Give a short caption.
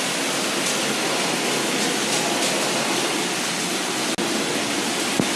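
Model freight train running on the layout's track: a steady rushing noise with faint irregular ticks.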